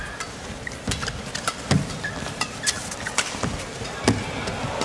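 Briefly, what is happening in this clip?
Badminton rallies: rackets striking a shuttlecock in sharp, irregular clicks, with half a dozen short squeaks of shoes twisting on the hall floor.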